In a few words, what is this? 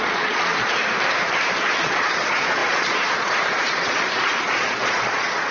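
applause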